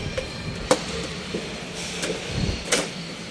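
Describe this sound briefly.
Key working a stainless-steel door-knob lock and the wooden door being unlatched and opened: a run of sharp metallic clicks and rattles.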